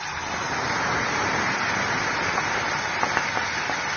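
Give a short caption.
Hot oil sizzling steadily as wet tomato-and-cashew paste is poured into a steel pan of tempered whole spices; the sizzle starts suddenly as the paste hits the oil.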